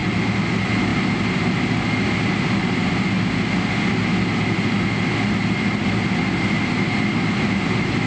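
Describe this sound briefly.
Boeing 777-300ER's GE90-115B turbofans running steadily as the airliner taxis, heard inside the cabin: a low rumble with a constant high whine.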